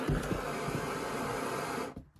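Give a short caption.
Handheld butane blowtorch heating a steel washer.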